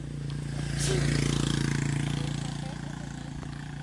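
A motorcycle engine passing close by and riding away, its steady note swelling to its loudest about a second in and then slowly fading.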